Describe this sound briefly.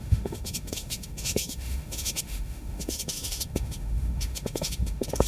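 Marker nib rubbing and scratching across paper in repeated colouring strokes, with a few sharp taps scattered through.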